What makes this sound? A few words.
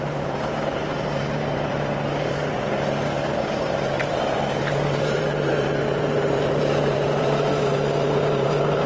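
diesel engine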